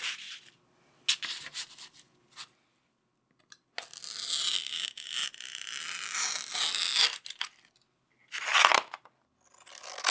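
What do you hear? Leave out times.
Cover material being handled, rubbed and smoothed onto hardcover book boards while the case is covered.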